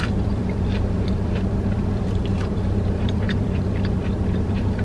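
Chewing a fried onion ring, with a crunch at the bite and then scattered small crunches and mouth clicks, over a steady low hum in the car cabin.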